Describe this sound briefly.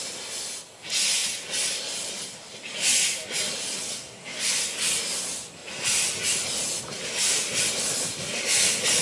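Narrow-gauge steam locomotive moving slowly with its cylinder drain cocks open, giving repeated hissing bursts of steam.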